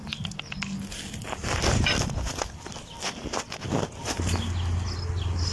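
Scattered light clicks and knocks from cooking at a cast-iron cauldron over a wood fire, with a low steady hum setting in near the end.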